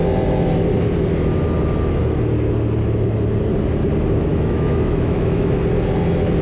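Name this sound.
car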